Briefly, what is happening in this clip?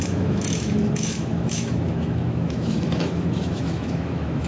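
Socket ratchet wrench clicking in repeated quick runs as a mechanic turns bolts on a scooter frame, over a steady low hum.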